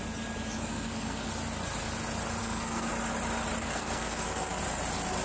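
Diesel engines of a wheeled excavator and farm tractors running steadily, growing louder about three seconds in.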